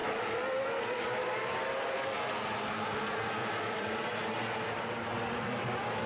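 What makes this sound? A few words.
race car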